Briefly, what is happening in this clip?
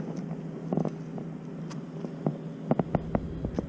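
Wind on the microphone with scattered clicks and knocks as a freshly caught bream is handled in a landing net on a kayak.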